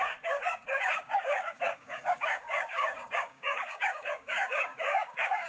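A pack of hunting dogs barking and yelping in a rapid, overlapping chorus at a wild boar they hold at bay.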